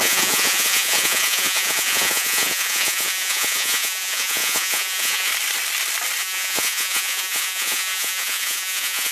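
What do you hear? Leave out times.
Sliced onions and garlic sizzling and crackling in hot oil in a frying pan over high heat, stirred with a wooden spoon.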